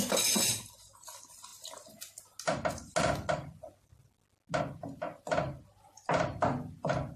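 Wooden spoon stirring thick grated-tomato sauce in an aluminium pot: a run of short scrapes and soft knocks against the pot, with a louder knock about half a second in.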